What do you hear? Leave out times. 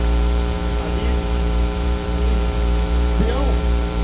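Steady electrical mains hum: a constant low buzz with a stack of overtones, carried on the sound system.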